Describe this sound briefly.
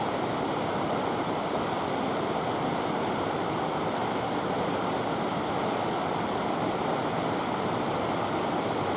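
Steady rushing, water-like noise throughout.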